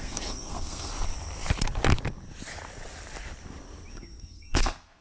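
Footsteps crunching and rustling through brush under a steady insect buzz, then two sharp rifle shots from an AR-15 (5.56) about two-thirds of a second apart near the end, fired at feral hogs walking away.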